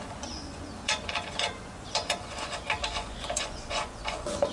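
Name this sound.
lighter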